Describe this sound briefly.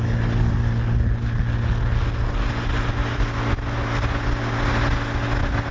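OLIVER 1850 tractor's diesel engine running steadily under load while pulling a chisel plow through the soil, a constant low engine hum.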